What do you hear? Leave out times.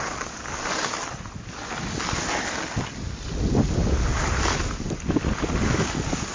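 Wind buffeting the microphone of a skier on the move, with skis hissing and scraping over hard-packed groomed snow.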